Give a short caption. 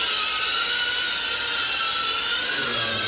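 FPV racing quadcopters' brushless motors and propellers giving a high whine, its pitch wavering up and down as the pilots work the throttle.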